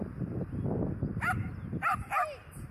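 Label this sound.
dog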